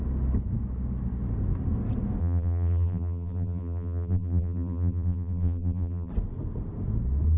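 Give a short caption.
Mitsubishi Lancer's engine and exhaust heard from inside the cabin while driving.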